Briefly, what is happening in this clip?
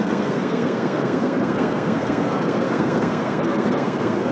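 Steady rush of wind noise on the rider's microphone while a Suzuki GSF 1250 Bandit motorcycle cruises at steady road speed, its engine and tyre noise blended into the even roar.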